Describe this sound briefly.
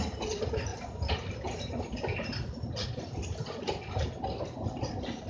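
Open-sided tourist railway passenger cars rolling past, with a steady low rumble and irregular clicks and knocks from the wheels and running gear.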